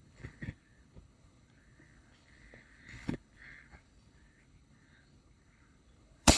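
A QS Air Arms Mk3 air rifle firing once, a single sharp report near the end. Before it, birds call in short, repeated notes.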